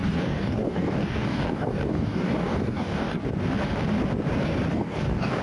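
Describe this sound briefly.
Wind buffeting a microphone held out of the window of a moving train, over the steady rumble of the train running along the track.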